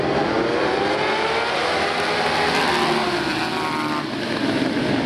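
A pack of 1000 cc superbike racing motorcycles running past together, many engines revving at once, their notes rising and falling in pitch as the bikes go by. The sound eases briefly about four seconds in.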